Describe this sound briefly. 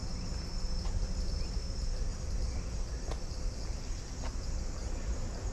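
Insects chirping in the grass, a high thin chirp repeated in short, evenly spaced pulses that stops and starts again, over a steady low rumble.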